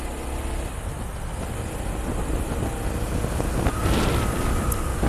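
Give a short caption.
Motorcycle running along the road, a steady engine and road noise with a strong low rumble.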